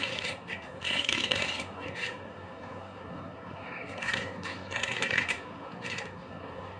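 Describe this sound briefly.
Slate pencils scraped with a thin metal blade: irregular short rasping strokes.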